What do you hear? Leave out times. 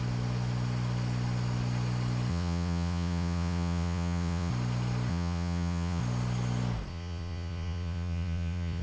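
Spider lift's engine running steadily, its speed stepping down and back up several times as the hydraulic outrigger legs are set onto their pads.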